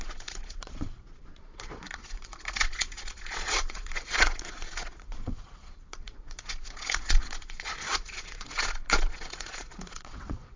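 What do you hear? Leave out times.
Baseball card pack wrapper being torn open and crinkled, with the cards rustling and sliding as they are handled, in irregular crackles and rustles.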